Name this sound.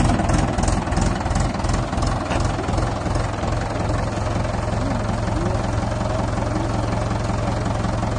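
tractor engine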